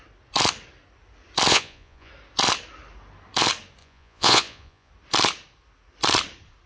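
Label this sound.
airsoft pistol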